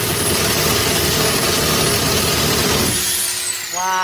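Cordless reciprocating saw running steadily as it cuts through the metal around an ATM cabinet's lock. It stops about three seconds in, and the motor's high whine falls away as it spins down.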